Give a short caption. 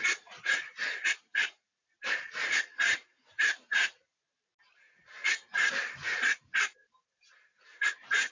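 A person's sharp, hissing breath exhales in quick runs of three to five, breathing out with each punch of a shadowboxing combination.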